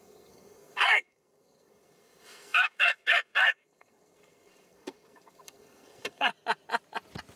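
Sharp-tailed grouse clucking: one call about half a second in, a quick run of four about two and a half seconds in, then a string of shorter, quicker clucks toward the end.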